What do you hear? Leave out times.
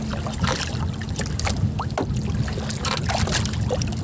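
Wind and sea water around a small outrigger fishing boat, a steady low rumbling hiss, with scattered sharp clicks and taps from hands working a handline and baiting the hook.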